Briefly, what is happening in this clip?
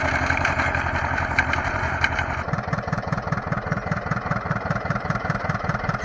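Renault tractor engine running under load as it drives a Someca sickle-bar mower, the cutter bar clattering over the engine.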